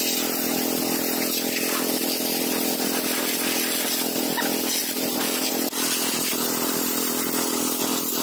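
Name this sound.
motorcycle engine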